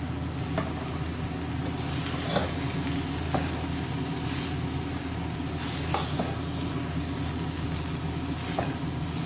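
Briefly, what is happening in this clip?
Egg fried rice frying in a nonstick pan as a spatula stirs and tosses it, with several short taps and scrapes of the spatula against the pan over a steady low hum.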